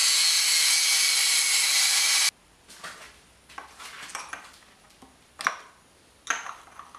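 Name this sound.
power tool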